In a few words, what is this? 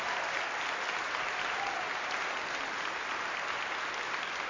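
audience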